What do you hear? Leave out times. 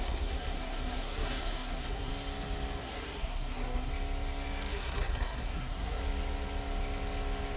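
A loud, steady low rumble with several held tones over it, running unbroken.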